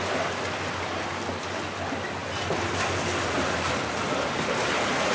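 Steady outdoor wash of wind and water noise on open water, with a low steady hum underneath.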